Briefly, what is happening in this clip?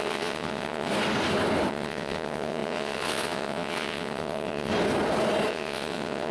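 Double-stack intermodal container train's well cars rolling past at track side: a steady, loud rumble and clatter of steel wheels on rail.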